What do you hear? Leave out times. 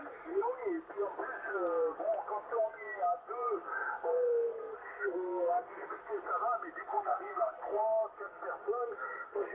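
Another station's voice received over CB radio in upper sideband, played through a Yaesu FT-450AT transceiver's speaker. The voice talks continuously and sounds thin and narrow-band, with background hiss.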